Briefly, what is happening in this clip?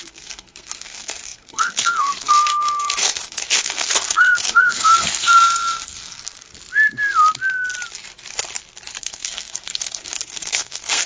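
Foil wrapper of a baseball card pack crinkling and tearing as it is opened and the cards are pulled out.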